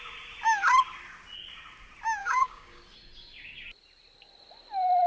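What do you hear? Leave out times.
Bird calls.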